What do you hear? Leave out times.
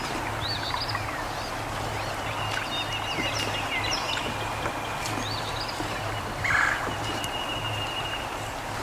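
Songbirds singing over a steady outdoor hiss of wind.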